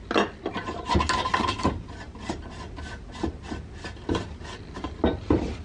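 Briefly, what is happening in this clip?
Metal clinks, taps and scrapes from handling the brass parts of an antique blowlamp and small hand tools.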